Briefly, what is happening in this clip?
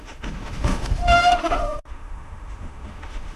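Mountain biking on a woodland dirt trail: low wind and rolling rumble on the microphone.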